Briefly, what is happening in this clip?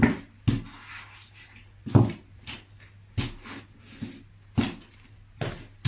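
Block-heeled boots stepping on and crushing kiwi fruit on a hard floor.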